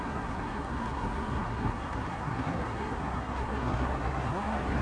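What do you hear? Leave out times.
Outdoor street ambience of traffic noise with a steady engine hum.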